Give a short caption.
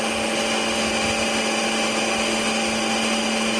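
Ninja Creami ice cream maker running its Ice Cream program, its motor driving the spinning blade down through a frozen pint: a loud, steady whir that holds one pitch throughout.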